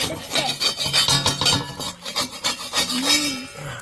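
Rough rubbing and scraping, broken by many short clicks and knocks.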